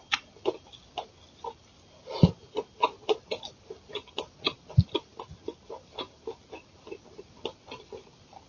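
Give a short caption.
Close-miked chewing of fried chicken with sambal: a continuous, irregular run of soft wet mouth clicks and smacks, with now and then a louder bite.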